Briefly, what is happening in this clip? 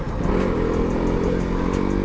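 Motorcycle engine running and revving up and down under heavy wind rush on a helmet-mounted mic, with a vehicle horn honking.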